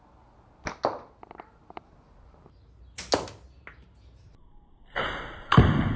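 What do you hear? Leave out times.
Slingshot shooting.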